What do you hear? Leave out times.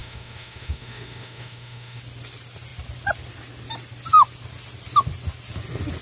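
Basset hound puppy whimpering.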